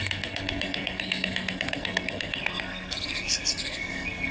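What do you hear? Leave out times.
White storks clattering their bills.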